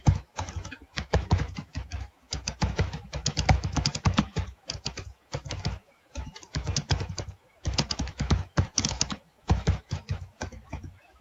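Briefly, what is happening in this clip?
Typing on a computer keyboard.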